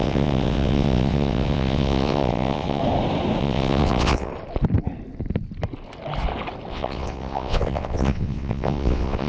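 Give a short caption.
Wind and surf rushing on the microphone.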